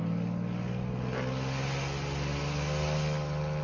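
Ford F-150's 3.7-litre dual-overhead-cam V6 with cat-back straight pipes and no mufflers, pulling hard under acceleration. The exhaust note climbs slowly in pitch through one gear. It is heard from inside the cab.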